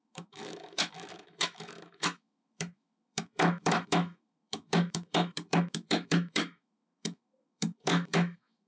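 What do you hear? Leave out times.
Small magnetic balls clicking sharply as slabs of them are snapped onto a growing structure, in quick runs of clicks with short pauses between.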